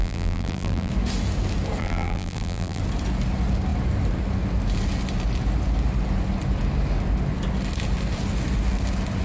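Shrimp, octopus and fish sizzling and crackling on a mesh grill mat over a hot grill, with scattered sharp clicks as metal tongs turn the shrimp.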